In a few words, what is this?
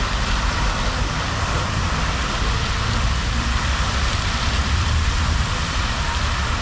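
fountain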